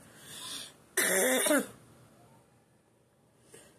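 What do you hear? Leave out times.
Three loud, harsh bursts of a person's breath right at the microphone, with fainter ones between.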